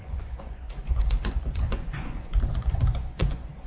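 Typing on a computer keyboard: a short run of separate keystrokes, entering a one-line command.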